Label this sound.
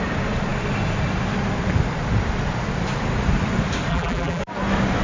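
traffic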